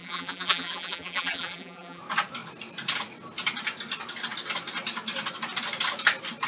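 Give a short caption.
Rain falling close by, heard as quick, irregular small taps and ticks in clusters.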